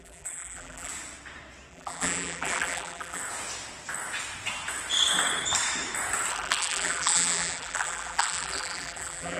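Table tennis rally: a celluloid ball clicking off paddles and bouncing on the table in quick succession, with people's voices in the background.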